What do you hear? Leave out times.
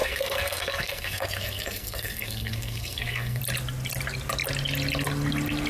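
Water poured from a plastic bottle into a small waterproofed GoBoard box, splashing and trickling into the water already collecting inside, with low tones that rise in pitch as it fills.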